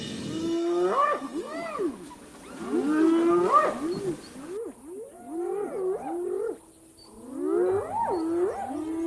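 Spotted hyenas calling: several overlapping whooping calls that swoop up and down in pitch, in four bouts with short gaps between them.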